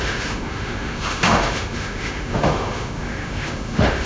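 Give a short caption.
A person doing repeated squat thrusts on a gym floor.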